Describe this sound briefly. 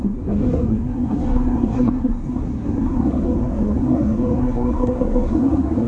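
Running noise heard inside a JR East E257 series limited-express train car at speed: a steady rumble of wheels on rail with a constant hum, and a few faint clicks.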